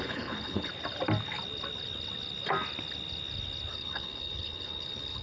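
A few short, sharp knocks and clicks of plastic containers being handled while pesticide is mixed into a knapsack sprayer tank, over a steady high chirring of night insects.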